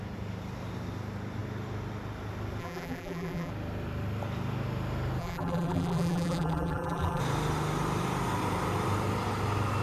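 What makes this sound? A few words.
fire truck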